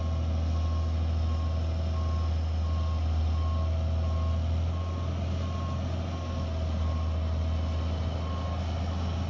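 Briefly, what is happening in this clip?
A Sterling T93 mixer truck's diesel engine runs with a steady low rumble while its reverse alarm beeps at one pitch in an even rhythm, the sign that the truck is in reverse.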